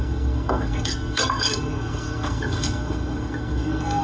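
Cutlery clinking against a small dessert plate a few times, the sharpest clink about a third of the way in, over a low steady hum.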